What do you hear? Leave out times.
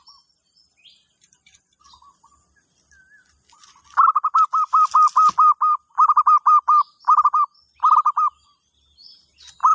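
Zebra doves (perkutut) cooing.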